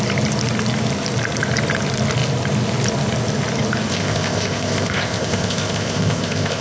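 Minced meat and mint patties frying in oil in a pan: a faint steady sizzle with scattered small pops and crackles over a low steady hum. The patties are not yet cooked through.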